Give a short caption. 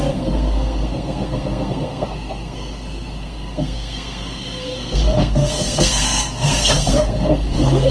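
Okuma M560-V vertical CNC mill cutting a 7075 aluminum part under flood coolant.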